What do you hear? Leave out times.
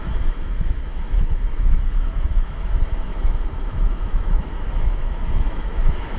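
Ocean surf washing onto the beach, swelling now and then as waves break, with wind buffeting the microphone as a constant low, gusting rumble.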